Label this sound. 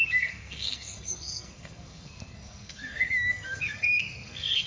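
bird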